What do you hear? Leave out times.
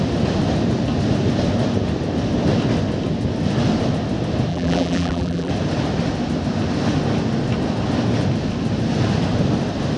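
A passenger train running over a steel truss bridge, heard from the open doorway: a loud, steady rumble and clatter of wheels on rail and girders.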